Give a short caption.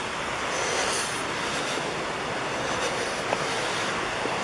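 Steady rushing outdoor noise, even from low to high pitch, with a few faint clicks.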